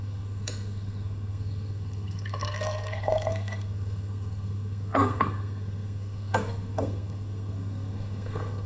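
Water poured from a glass beaker into a glass test tube for about a second, then several sharp glass knocks on wood as the beaker is set down on the bench and the tube is stood in a wooden rack, the first knock the loudest. A low steady hum lies underneath.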